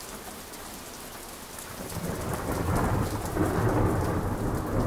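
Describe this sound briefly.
Heavy rain falling steadily.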